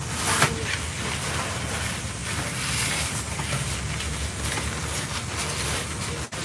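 Phone-microphone handling noise and jacket fabric rustling as the phone is moved, over a low steady rumble. There is one sharp click about half a second in, and the sound drops out briefly near the end.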